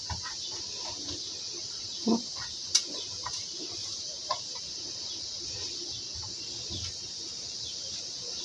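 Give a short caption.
Hands pulling apart shredded kunafa dough and pressing it into the cups of a metal cupcake tin: soft handling noise with about half a dozen short, light taps and clicks scattered through, over a steady high hiss.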